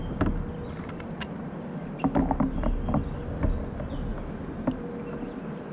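Scattered knocks, clicks and rustling from a fish and gear being handled on a plastic kayak deck, bunched together from about two to four seconds in.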